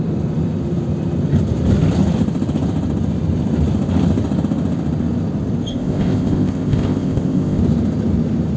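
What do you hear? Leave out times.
Cabin sound of a PAZ 320405-04 city bus driving: the engine running with a steady low hum under tyre and road noise.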